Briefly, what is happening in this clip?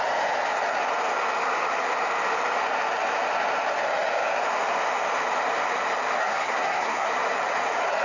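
Handheld hair dryer running steadily, blowing on wet pour paint, with a constant rushing hiss.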